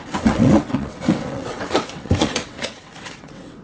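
A cardboard box being opened and its contents handled by hand: a quick run of knocks, scrapes and rustles that dies down about three seconds in.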